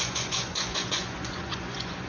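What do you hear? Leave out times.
Small rapid clicks and crackles of a boiled crawfish being bitten and pulled apart.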